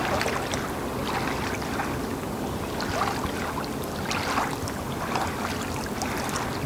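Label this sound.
lake waves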